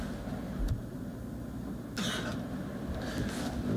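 A single short cough a little past halfway through, over the low background noise of a meeting room, with a soft low thump about a second in.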